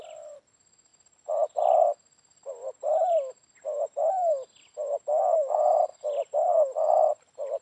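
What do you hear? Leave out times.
Spotted dove cooing over and over: short, hoarse coo notes in quick groups of two to four with hardly a pause between groups.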